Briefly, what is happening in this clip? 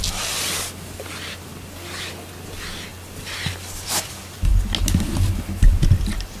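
Cat moving right up against the camera: soft rustling and brushing noises as it sniffs at it.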